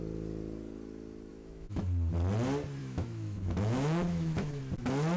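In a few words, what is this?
rotary engine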